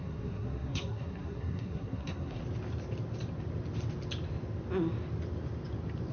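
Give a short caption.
A person chewing and slurping a cooked oyster off its half shell, with scattered wet mouth clicks and smacks over a steady low background hum.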